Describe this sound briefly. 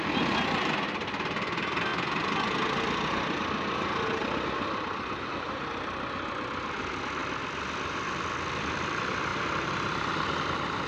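Diesel tractor engines running steadily: a Massey Ferguson 385 working its front-end loader in loose soil, with other tractors running alongside.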